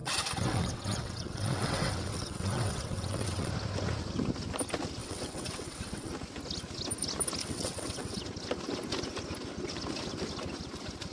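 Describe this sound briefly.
TVS Ntorq 125 scooter's single-cylinder engine running at low speed as it rides slowly down a rough, rocky dirt track.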